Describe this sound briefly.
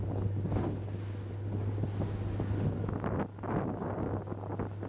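Small motorboat under way in a choppy sea: its engine running with a steady low drone, under wind buffeting the microphone and waves splashing against the hull.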